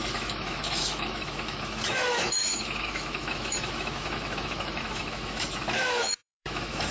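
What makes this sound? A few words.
rebar machine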